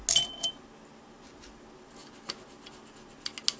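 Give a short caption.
Small hard makeup items, such as a palette, brush or compact, being handled.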